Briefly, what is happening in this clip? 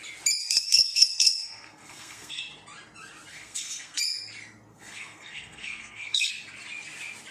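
Rosy-faced lovebird calling.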